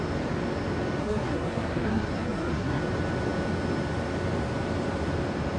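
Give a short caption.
Steady car assembly-hall din: a constant rush of ventilation and machinery, with a few faint, unbroken high whines.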